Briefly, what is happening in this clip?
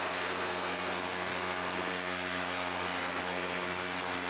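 Ultralight aircraft's engine and propeller running steadily in flight, a low, even note under a rushing of air.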